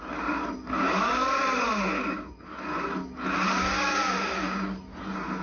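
Renault Zoe R240 electric drive unit spinning up and down about three times, its whine rising and falling in pitch under a grinding, milling noise. This is the fault noise of a worn drive unit, which the mechanic puts down to the reduction gearbox.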